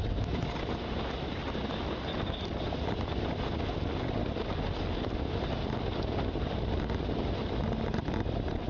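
Wind buffeting the microphone over a steady low rumble of a moving vehicle, heard from on board as it travels.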